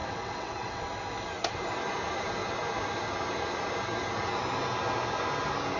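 Steady whirring of a small motor or blower, with a single sharp click a little under one and a half seconds in; the whir stops abruptly at the end.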